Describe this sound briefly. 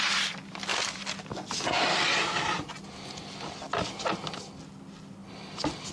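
Handling noise of a plastic golf disc and a stencil being slid and lined up on a board by gloved hands.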